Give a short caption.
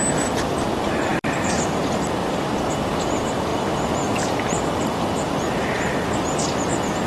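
Long-tailed tits calling: many short, very thin, high-pitched notes scattered throughout, over steady background noise.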